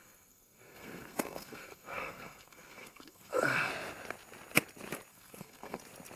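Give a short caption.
Ice axes being swung and planted into snow-covered ice.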